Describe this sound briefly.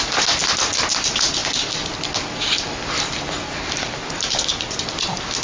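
A Shih Tzu's dog shoes tapping on a hard laminate floor as it walks.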